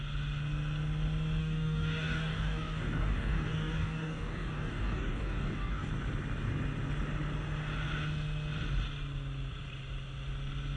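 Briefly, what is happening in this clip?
Suzuki GSX-R750's inline-four engine running at steady revs on the move, its note dropping and climbing back a few times through the curves, under a steady rush of wind noise that swells now and then.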